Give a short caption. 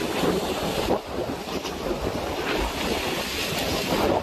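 Strong wind buffeting the microphone over the rushing and splashing of high waves around a boat in rough sea.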